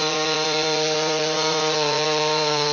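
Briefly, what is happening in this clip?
A 60 cc two-stroke chainsaw with a 28-inch bar idles with a couple of quick throttle blips.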